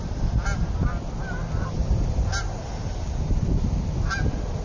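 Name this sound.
geese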